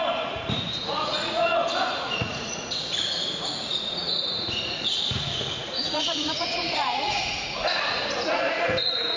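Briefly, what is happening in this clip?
Basketball game in a large, echoing sports hall: the ball bouncing on the court amid voices of players and spectators calling out.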